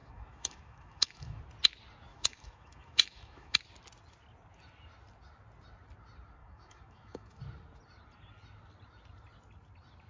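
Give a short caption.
Sharp clicks of a copper-tipped knapping tool striking the edge of a creek flint flake, knocking off flakes.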